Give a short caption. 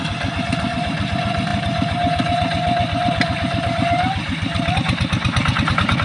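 Two-wheel hand tractor's single-cylinder diesel engine running steadily with a fast even pulse, under load while pulling a moldboard plow through wet paddy mud.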